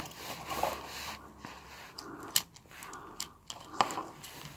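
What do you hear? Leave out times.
Toy roller coaster cars, a Long Tomica Dodonpa set, handled and set down on a wooden table. Scattered clicks, taps and knocks run through it.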